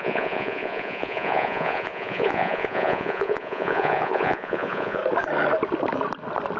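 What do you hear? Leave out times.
Underwater sound of a spinner dolphin pod: many sharp clicks and wavering whistle-like tones over a steady wash of water noise.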